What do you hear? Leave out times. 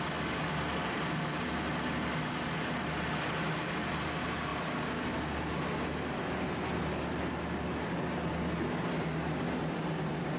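Steady rumble and hiss of a State Railway of Thailand sleeper train.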